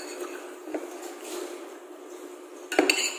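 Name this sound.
spoon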